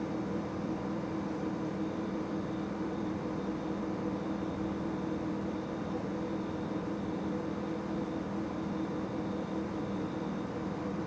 Soundscapes > Indoors
Placed my recorder on the floor of our garage, and captured the gentle hum of the refrigerator. Very quiet, very ambient. Makes for a great background loop. Cut to loop, so it can play end on end. Recorded with a Tascam DR-100mkii, processed in Pro Tools.